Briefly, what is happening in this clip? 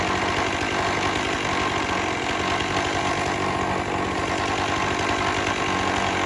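Stihl MS 661 two-stroke chainsaw engine running steadily on a Logosol F2 Plus chainsaw mill, at an even level with no breaks.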